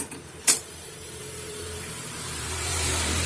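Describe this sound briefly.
Electric motor of an old sewing machine humming steadily.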